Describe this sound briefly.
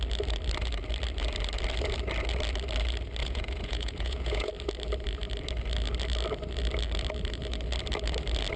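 Felt Edict Elite mountain bike being ridden along a rough dirt and gravel track: a steady rumble of wind buffeting the microphone, with tyre and frame rattle.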